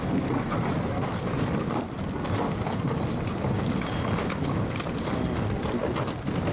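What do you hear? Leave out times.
Steady rumbling from inside the rock as the Herrenknecht tunnel boring machine cuts toward the portal, with many small cracks and clatters of the shotcrete wall crumbling and bits falling. It is the sign that the machine is about to break through.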